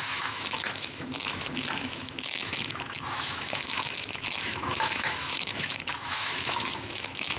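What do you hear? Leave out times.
Hands mixing wheat flour, water and crushed garlic into dough in a stainless steel bowl: an irregular crumbly rustling with many short sharp crackles as the wet flour clumps together.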